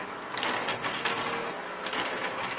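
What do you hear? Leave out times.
Segments of a 3D-printed articulated plastic crocodile clicking and rattling against one another as it is flexed by hand, a dense run of small clicks.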